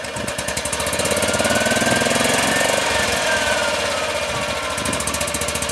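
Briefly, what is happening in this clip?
1958 BMW Isetta 300's small 298 cc single-cylinder engine running as the car drives. The note climbs in pitch as it accelerates and drops back at each gear change.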